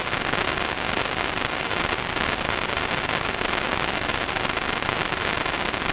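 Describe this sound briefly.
Steady, even hiss of static from an analog FPV video link's audio channel, unchanging throughout.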